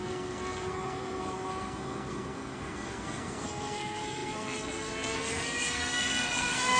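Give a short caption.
FPV Raptor RC plane's electric motor and propeller whining overhead.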